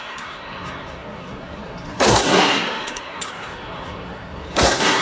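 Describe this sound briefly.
Sig Sauer 1911 Nickel Rail pistol firing .45 ACP Federal Perfecta rounds.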